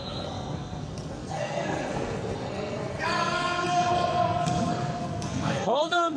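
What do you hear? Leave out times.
Unicycle basketball game in a reverberant sports hall: players calling out over a basketball bouncing on the court floor.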